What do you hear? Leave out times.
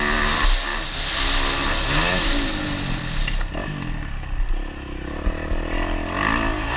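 Motocross bike engine heard up close from the bike itself, revving up and falling back again and again as the rider works the throttle and gears over the track.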